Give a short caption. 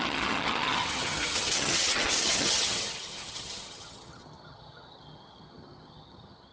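Running footsteps crunching on dry leaf litter.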